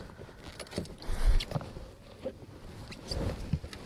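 Knocks and bumps of gear being handled on a plastic fishing kayak, with a loud low thump about one and a half seconds in.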